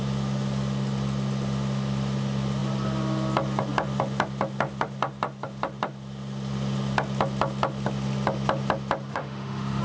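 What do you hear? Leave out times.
A 21 cm kitchen knife, hand-forged from 52100 steel, chopping cucumber on a wooden cutting board.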